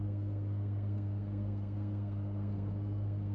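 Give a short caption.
Gas lawn mower engine running steadily while mowing.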